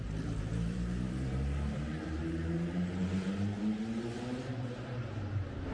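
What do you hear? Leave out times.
Vintage car engine running close by, its pitch climbing slowly as it accelerates.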